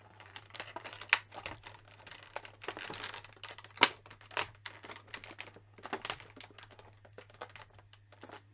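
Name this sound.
plastic packaging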